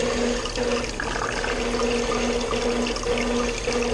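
Aquarium water pouring and trickling steadily, with a faint low hum underneath.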